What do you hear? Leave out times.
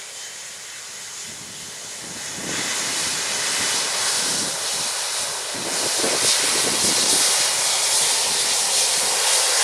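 Jet engines of a Lion Air Airbus A330 airliner rolling past on the runway.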